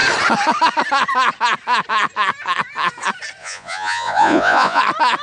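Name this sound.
laughter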